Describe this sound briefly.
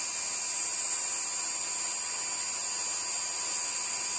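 High-current DC motor running steadily at about 7,100 rpm, a constant high-pitched whine over an even mechanical hum.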